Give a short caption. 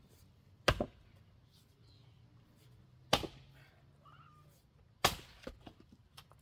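Heavy splitting blows into wet, stringy firewood rounds.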